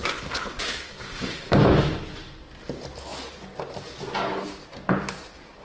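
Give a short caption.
Workbench handling sounds: a few separate knocks and thunks as new BMX tyres are unwrapped and a wheel and a steel freewheel cog are set down on the wooden bench.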